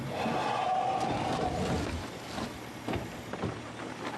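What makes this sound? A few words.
truck engine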